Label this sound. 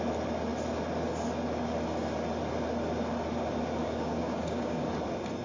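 air conditioner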